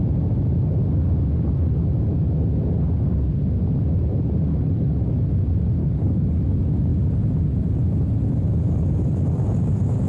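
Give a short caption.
Motorcycle riding steadily along a gravel road: an even low rumble of the engine and road noise, mixed with wind on the microphone.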